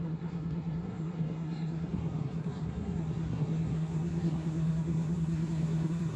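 A heavy engine running steadily: a loud, low, even hum that grows slightly louder over the last few seconds.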